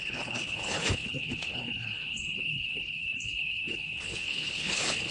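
A steady, high-pitched chorus of small calling creatures from the swamp, with a single sharp knock about a second in.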